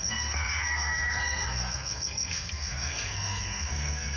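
A rooster crowing, one call of about a second soon after the start and a fainter one later, over a steady high insect drone.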